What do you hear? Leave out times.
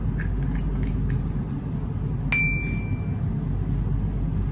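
Oil heating in a nonstick wok on an electric stove over a steady low hum, with faint scattered ticks.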